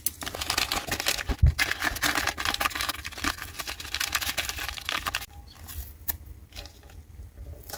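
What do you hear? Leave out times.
Masking tape being pulled off the roll, torn and pressed down by hand, in short irregular bursts of rustling and tearing with a few sharp clicks in between.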